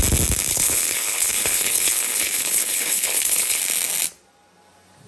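Wire-feed welder's arc crackling steadily for about four seconds while welding a cracked steel joint, starting and stopping abruptly.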